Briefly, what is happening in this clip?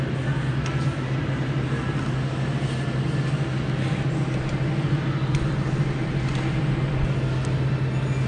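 Steady low hum and background noise of a large shop hall, with a few faint clicks and knocks.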